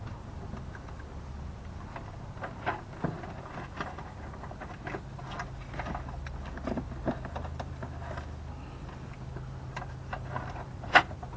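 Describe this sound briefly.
Scattered light knocks and clicks of a Chevy 5.3 Vortec V8's plastic intake manifold being worked loose by hand, over a faint steady low hum.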